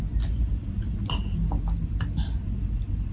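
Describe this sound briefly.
Close-up chewing and wet mouth clicks of someone eating soft kiwi slices, with a few sharp clinks of a metal spoon against a glass bowl.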